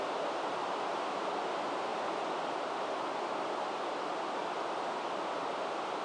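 Steady radio static hiss from the ground station's amateur radio receiver. It starts abruptly just as the operator stops transmitting. No reply comes from the International Space Station, which has passed out of range.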